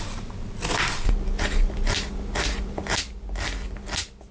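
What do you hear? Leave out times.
Knife slicing an onion into half-rings on a wooden cutting board.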